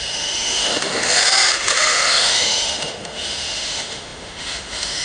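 Traxxas 1/16 rally RC car's electric motor whining as it is driven on asphalt, the pitch rising and falling as it speeds up and slows. Loudest about one and a half seconds in, with weaker swells later.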